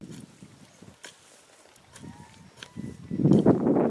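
A hand hoe digging into dry, stubbly field soil: scattered soft knocks, then a louder stretch of chopping and scraping near the end.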